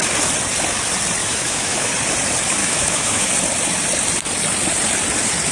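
Steady rushing hiss of the Prut River flowing, with a single brief click about four and a half seconds in.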